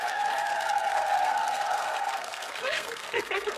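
Studio audience applauding, with a long drawn-out vocal 'ooh' held over the clapping for the first couple of seconds, then brief calls.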